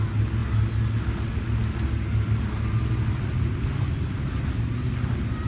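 A steady low rumble, with a few faint falling calls from the flock of gulls circling overhead near the start and again near the end.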